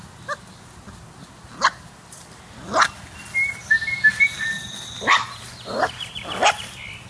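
Four-week-old Briard puppies yelping and whimpering: about five short, high cries, the loudest about five seconds in.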